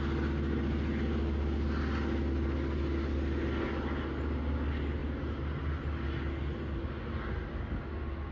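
Diesel locomotive engine running at a steady pitch, fading gradually as the train moves away.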